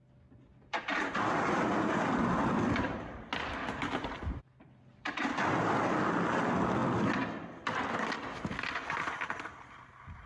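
Skateboard wheels rolling over rough pavement in two runs, one starting about a second in and one about five seconds in, each a few seconds long. Sharp clacks and hits of the board follow, and the second run ends in a crash as the skater falls.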